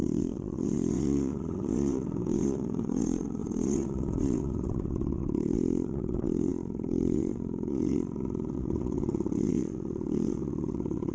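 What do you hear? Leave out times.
2007 Honda Ruckus's 49 cc four-stroke single-cylinder engine, its exhaust broken, revved hard in repeated throttle blips while riding.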